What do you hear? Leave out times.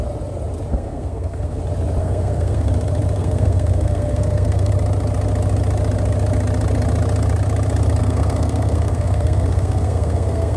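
Motorcycle engine running steadily under way on a paved road.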